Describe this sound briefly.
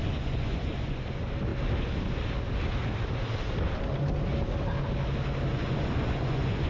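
Fishing boat running at speed on open water: a steady engine drone under heavy wind buffeting the microphone and the rush of the wake.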